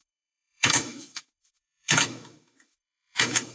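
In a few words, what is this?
computer click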